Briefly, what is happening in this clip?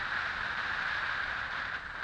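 Wind rushing past the camera microphone on a Honda X4 motorcycle ridden in traffic, with the bike's inline-four engine running steadily underneath.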